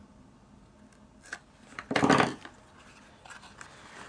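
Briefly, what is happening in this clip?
Hands handling and folding thin card stock, with faint rustles and small clicks.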